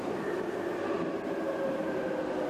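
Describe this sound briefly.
Tokyo Metro subway train running through a tunnel: a rumble of wheels on rails.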